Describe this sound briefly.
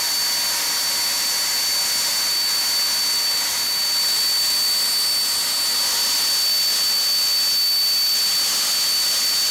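Handley Page Victor K2's Rolls-Royce Conway turbofan engines running on the ground: a loud, steady jet rush with a high whine held throughout.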